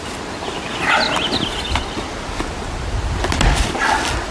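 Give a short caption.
Splitting axe driven into a round of green birch firewood.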